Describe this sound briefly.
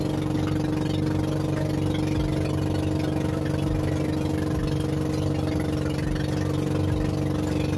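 A boat's engine running steadily at an even speed, with no change in pitch or loudness.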